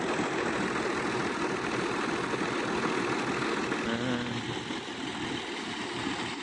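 Tractor diesel engine running steadily under load as it drives a river-water irrigation pump, together with the rush of water gushing from the pump's discharge pipe into the channel.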